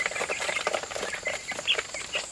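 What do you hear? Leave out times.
Young chickens feeding from a plastic tray: quick pecking taps mixed with soft peeps and clucks.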